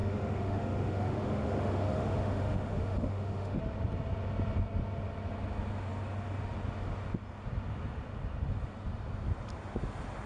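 High Speed Train's Class 43 diesel power car running with a low drone as the train moves away along the line. The drone fades over the seconds, with a few sharp clicks later on.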